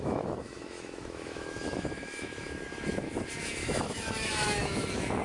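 Radio-controlled model airplane's motor buzzing overhead, its pitch falling as it passes by about four seconds in, with wind buffeting the microphone.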